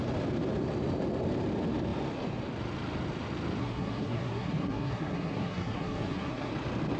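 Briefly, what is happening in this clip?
Motorcycle engine running under way, with steady wind rushing over the microphone.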